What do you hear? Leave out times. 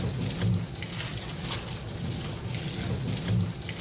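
Tap water running into a stainless steel sink, splashing over a plastic basket of cut sea cucumber pieces that are being rinsed and stirred by hand.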